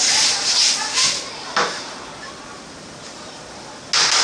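Handling noise: soft rustling and scraping for about two seconds, then two sharp clicks in quick succession near the end.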